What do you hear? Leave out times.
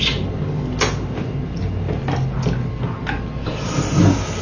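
Close-miked mouth sounds of a man eating and drinking.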